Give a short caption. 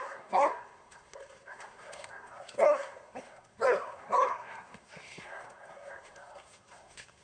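Belgian Malinois on a leash barking at a training helper.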